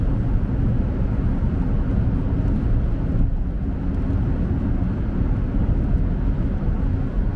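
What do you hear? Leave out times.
Steady low rumble of a car in motion on a wet highway, heard from inside the cabin: tyre and road noise.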